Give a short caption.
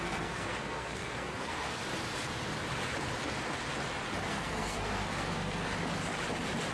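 Freight train moving slowly through a street grade crossing: diesel locomotive engine running with rail wheel noise, steady throughout.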